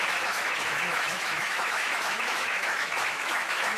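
Audience applauding steadily, with voices faintly underneath.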